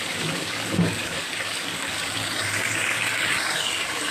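Chicken in thick gravy sizzling in a kadai as it is fried down over a medium flame, with the gravy's water cooking off. A wooden spatula stirs it, with one sharp knock about a second in.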